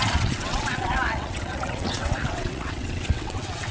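People talking indistinctly nearby over a steady low rumble, with one sharp knock about three seconds in.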